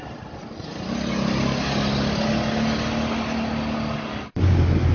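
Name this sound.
UTV engine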